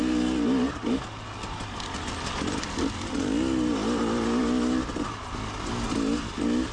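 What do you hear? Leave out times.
Husqvarna TE300 single-cylinder two-stroke dirt bike engine revving up and down over and over, its pitch rising and falling with the throttle, with brief drops between revs.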